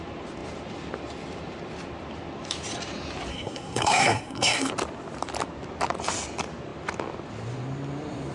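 Someone coughing twice in quick succession about three and a half seconds in, followed by soft crackles and clicks from a sticker sheet being handled.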